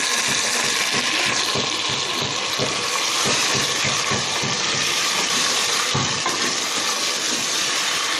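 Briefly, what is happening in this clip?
Raw meat pieces sizzling in hot oil with onions in an aluminium pressure cooker, stirred with a wooden spoon while they brown (bhunai). The spoon clicks against the pot now and then.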